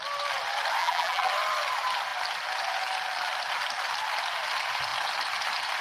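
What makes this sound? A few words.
audience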